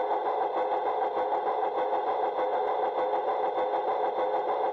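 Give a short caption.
LGB garden-scale model Mallet locomotive's electric motor and gear drive running, a steady whirr with a fast fine flutter, heard from a camera riding in the cab.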